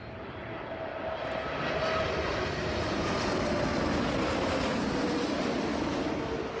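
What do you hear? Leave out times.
Boeing 747 jet airliner passing low overhead on final approach with its landing gear down.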